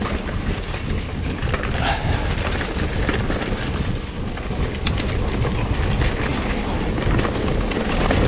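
Mountain bike rolling downhill on a rough, muddy dirt singletrack: a steady low rumble of the tyres on the ground, with scattered sharp clicks and clacks from the bike rattling over the bumps.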